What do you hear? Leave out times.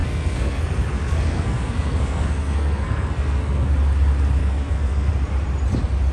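City street traffic: cars and vans passing on a wide avenue, with a heavy low rumble.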